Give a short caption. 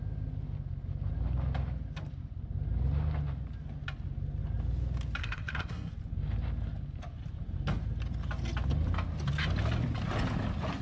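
A vehicle engine running under load, its drone rising and falling several times, while many sharp cracks and snaps break out over it as the old truck is dragged through brush up a bank.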